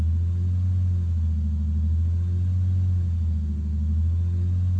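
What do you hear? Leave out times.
Lexus IS350's 3.5-litre V6 idling high, around 2,000 rpm, just after a larger Tundra throttle body has been fitted.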